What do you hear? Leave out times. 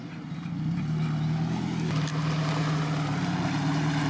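A modified UAZ 4x4 on big mud tyres crawls through deep mud in low range, its engine drone growing louder as it approaches.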